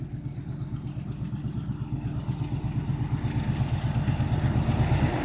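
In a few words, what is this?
diesel locomotive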